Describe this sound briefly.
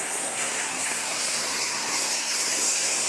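Waterfall: white water rushing and splashing down a smooth rock slab in a steady, loud rush, its hiss swelling a few times.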